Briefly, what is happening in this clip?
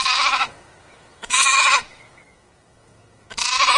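Lamb bleating.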